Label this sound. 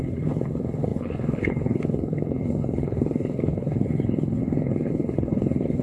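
engine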